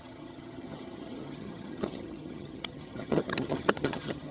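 A steady low motor hum with a few held tones, and blankets being folded, with soft fabric rustles and handling knocks about three to four seconds in.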